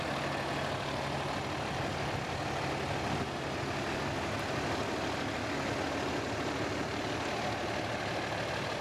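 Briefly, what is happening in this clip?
Diesel engine of a 2009 Sterling Acterra medium-duty truck idling steadily.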